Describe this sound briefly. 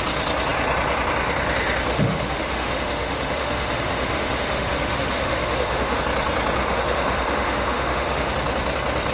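Heavy diesel engines of trucks and an excavator running steadily.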